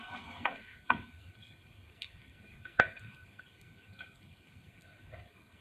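Wooden spoon scooping cooked rice pilaf out of a non-stick pan onto a porcelain plate: soft scraping with a few short knocks of spoon on pan and plate, the clearest about half a second in and about two and a half seconds in.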